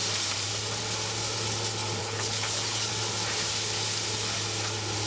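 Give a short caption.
Heavy diesel engine of a grapple material handler running steadily under hydraulic load, its pitch dropping and rising again a few times, over a constant loud noise of the conveyor and scrap-handling machinery.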